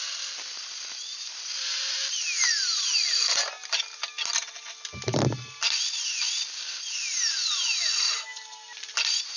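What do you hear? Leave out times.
Evolution toothed-blade metal-cutting chop saw cutting through thick-walled steel box section several times, its motor whine falling away as the blade spins down after cuts.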